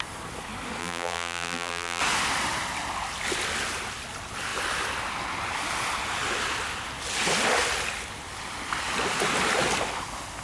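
Ocean surf washing in slow, uneven swells, each wave rising and falling over a second or two.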